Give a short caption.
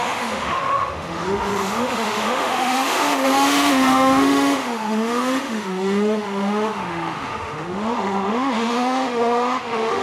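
A Mercedes W123 drift car's 3.0-litre OM606 straight-six turbodiesel, with an Eaton MP90 supercharger and a Holset HX52 turbo, revving hard up and down while its rear tyres squeal and skid through long sideways slides.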